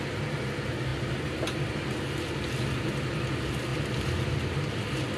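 Steady low rumble of kitchen background noise while white gourd simmers in a steel kadhai over a gas burner, with one faint click about one and a half seconds in.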